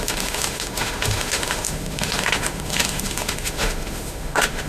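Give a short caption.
Gym chalk blocks crushed and crumbled by hand: irregular, medium-crunchy crackles and snaps as the chalk breaks, with softer crumbling of pieces and powder between them.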